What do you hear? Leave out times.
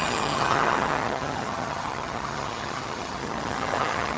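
Mercedes-Benz E350 coupé's V6 engine idling steadily, heard over the open engine bay.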